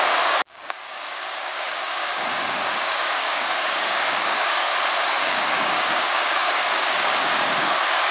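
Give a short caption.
Steady hiss of room tone in an empty room.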